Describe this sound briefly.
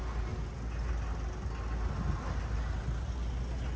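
Steady outdoor road-traffic noise with a constant low rumble.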